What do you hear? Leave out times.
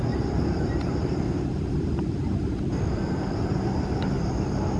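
Steady distant low rumble with no build or peak, and a faint thin high steady tone above it.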